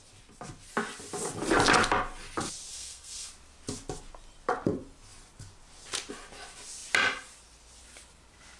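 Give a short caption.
Long thin wooden rolling pin (oklava) rolling and rubbing over a thin sheet of hand-rolled phyllo dough on a floured table, with a hand smoothing the dough: quiet, irregular swishing rubs, a few of them louder.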